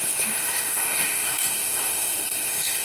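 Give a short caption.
Metal spoons clinking and tapping against stainless steel bowls: several sharp, irregular clinks.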